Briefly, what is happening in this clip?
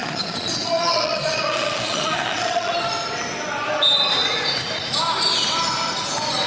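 Basketball game in a gymnasium: a ball bouncing on the hardwood court amid voices of players and spectators, echoing in the large hall, with several brief high-pitched squeaks or tones.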